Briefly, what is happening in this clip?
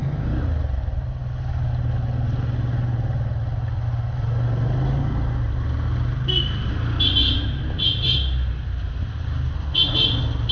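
Honda X-Blade's single-cylinder engine running at low road speed, heard from the rider's seat.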